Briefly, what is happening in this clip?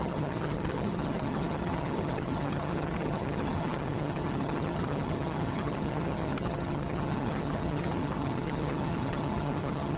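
Motorboat engine running steadily under way while towing a tube, with water rushing in the wake and wind buffeting the microphone.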